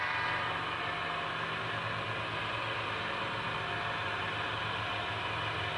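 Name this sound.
model train horn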